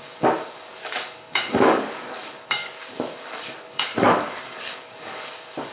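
Hands kneading a crumbly dough of crushed dry biscuits, cocoa and margarine in a bowl: irregular knocks and clinks of the bowl being worked, with a few sharp clicks.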